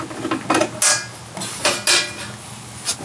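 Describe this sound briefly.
Scattered clicks and metallic clinks.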